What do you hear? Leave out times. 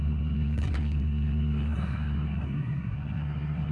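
Ford E-350's 7.3 L PowerStroke V8 turbodiesel, fitted with a Holset HX50 turbo and dual 5-inch exhaust, idling steadily.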